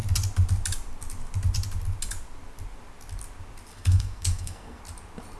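Typing on a computer keyboard: short runs of key clicks with pauses between them, as brief terminal commands are keyed in.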